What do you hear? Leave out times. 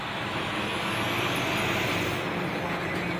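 A motor vehicle passing on the street.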